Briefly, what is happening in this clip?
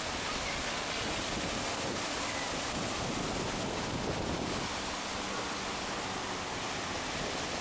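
Wind buffeting the microphone over the rush of surf, with a faint steady drone from the distant propeller aerobatic planes overhead.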